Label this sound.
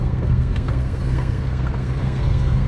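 vehicle engine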